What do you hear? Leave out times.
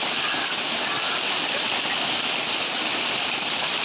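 Steady rain, an even hiss with occasional sharp drip ticks.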